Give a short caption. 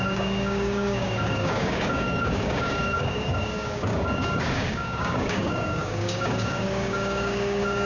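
Natural-gas garbage truck engine running at steady raised revs.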